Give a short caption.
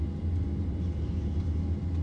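Steady low rumble inside a jet airliner's cabin as it taxis with its engines running, with a faint constant hum over it.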